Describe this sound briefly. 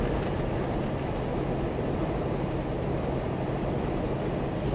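A truck cruising at highway speed, heard from inside the cab: a steady low engine hum under road and tyre noise.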